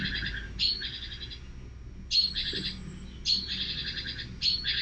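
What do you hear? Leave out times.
Small songbirds calling.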